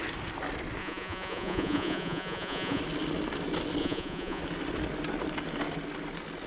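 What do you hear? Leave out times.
Mountain bike rolling along a dirt trail: steady tyre and drivetrain noise with scattered small knocks and rattles.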